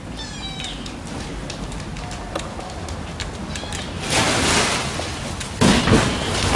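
A Siamese cat gives a short, rising-and-falling meow about half a second in. Later comes a second or so of rushing noise, then a sharp knock about five and a half seconds in.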